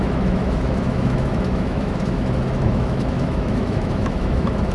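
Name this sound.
traffic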